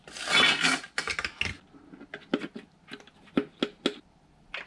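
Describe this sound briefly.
Hands handling and rubbing 3D-printed plastic plane parts against each other and the bench: a run of scrapes, rustles and clicks.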